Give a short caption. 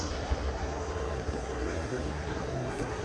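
An orange tabby Persian cat purring close to the microphone: a steady low rumble.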